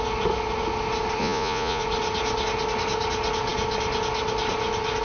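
Marker pen shading in on paper with rapid back-and-forth rubbing strokes, over a faint steady hum.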